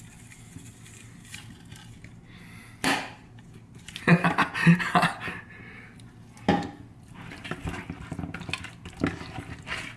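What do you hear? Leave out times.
Irregular knocks and rubbing as raw chicken leg quarters are handled in a plastic mixing bowl, with seasoning shaken over them from a plastic shaker.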